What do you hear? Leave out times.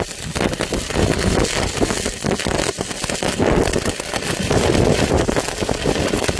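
Stick-welding arc from a Paton ECO-200 inverter welder burning an E6013 rod.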